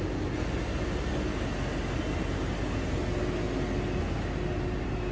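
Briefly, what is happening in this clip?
Steady low mechanical rumble and hum of container-terminal machinery: a gantry crane handling a container and a tractor hauling a container on a trailer.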